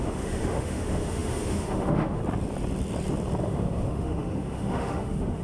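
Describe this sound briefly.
Motorcycle engine running under way, with wind and road noise.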